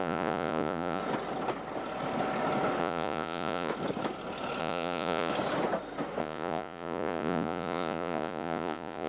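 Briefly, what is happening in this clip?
Passenger coaches of a train hauled by a Class 08 diesel shunter running along jointed track, heard from an open carriage window: wheels clicking over the rail joints under a steady rush of running noise.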